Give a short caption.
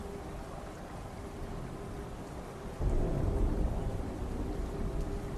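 Steady heavy rain with rolling thunder.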